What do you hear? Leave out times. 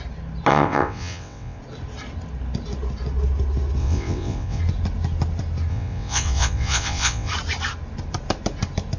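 A metal wire whisk beating a thin batter in a glass bowl.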